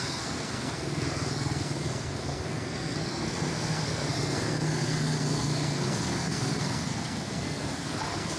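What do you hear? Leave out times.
Street traffic dominated by small motorbikes passing close by, their engines swelling and fading as several go past one after another over a steady road hum.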